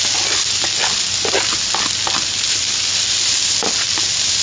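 Corn kernels and parboiled potatoes sizzling on a hot flat-top griddle: a steady hiss with a few short clicks, the sharpest near the end.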